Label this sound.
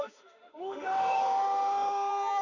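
shouting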